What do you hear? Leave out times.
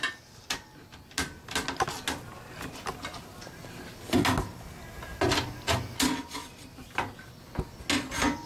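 Irregular metallic clicks and taps of aluminum balusters being fitted into the top and bottom rails of an aluminum railing.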